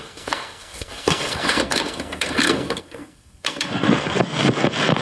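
Plastic clicks and clunks of a VHS cassette being taken from a stack and handled. After a brief drop to quiet about three seconds in, a steady crackling hiss of tape static with scattered clicks.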